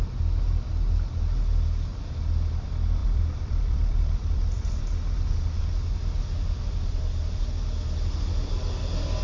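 Car driving slowly along a rough, unsealed country lane: a steady low rumble of tyres and road noise. A faint whine comes in near the end.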